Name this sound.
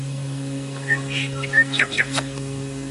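bird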